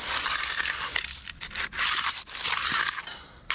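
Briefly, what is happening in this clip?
Steel gauging trowel scraping across wet, firmed-up concrete in a series of short back-and-forth strokes, smoothing the slab's surface along its edge.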